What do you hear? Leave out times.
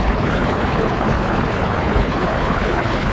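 Steady rush of water in a Hopkins log flume channel as the log boat floats along through an enclosed tunnel.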